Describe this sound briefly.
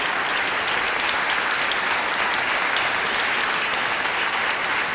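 Audience applause.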